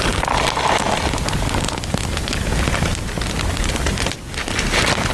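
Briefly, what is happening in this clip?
Wood campfire crackling, with scattered sharp pops and snaps at irregular intervals, over a low wind rumble on the microphone.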